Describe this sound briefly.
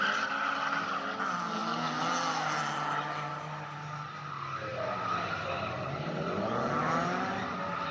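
A drifting BMW E36's engine revving up and down over and over, with long tyre squeals as the car slides.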